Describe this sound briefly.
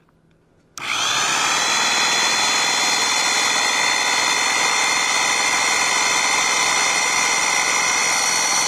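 Rewired junkyard reciprocating saw, run with its housing open on a test.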